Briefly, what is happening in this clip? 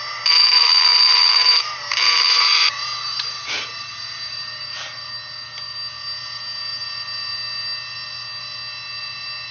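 Dremel rotary tool running at high speed with a steady high-pitched whine.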